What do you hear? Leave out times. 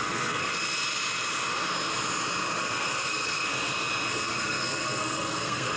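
A 1965 North American Sabreliner 40A's twin turbojet engines running at taxi power: a steady jet whine with several high tones over a constant rush.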